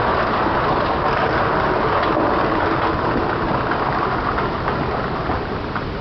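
H0 scale model train running on the track: a steady rolling rumble with the wheels clicking over rail joints, slowly fading as it moves away.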